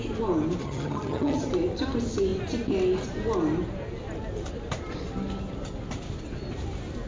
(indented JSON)
{
  "title": "Airport Approach Rd, Luton, Royaume-Uni - Airport of Luthon Londres",
  "date": "2016-12-20 06:45:00",
  "description": "It was recorded by zoom h4n, and binaural microphones. In a bar close to gate 1 inside the airport of Luthon in London in december 2016. People are waiting, drinking.",
  "latitude": "51.88",
  "longitude": "-0.38",
  "altitude": "160",
  "timezone": "Europe/London"
}